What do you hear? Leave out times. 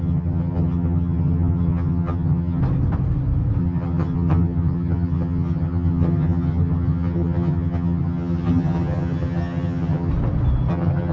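Miniature park train running at a steady pace, its engine giving a steady low hum under the rumble of the cars, with scattered light clicks.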